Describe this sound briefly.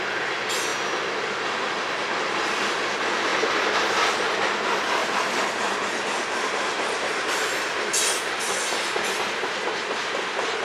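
Union Pacific freight train's covered hopper cars rolling past at speed: a steady rumble and clatter of steel wheels on the rails.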